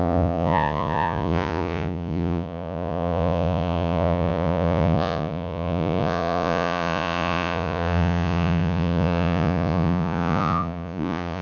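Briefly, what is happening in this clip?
Car engines revving and accelerating hard one after another, the pitch climbing and falling with each rev, as cars do burnouts while leaving.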